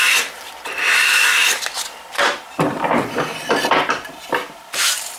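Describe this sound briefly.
A hand plane takes a few strokes over an assembled wooden bridle joint to trim it flush.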